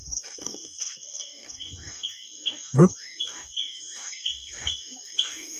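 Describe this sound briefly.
Night insects, crickets among them, trilling steadily.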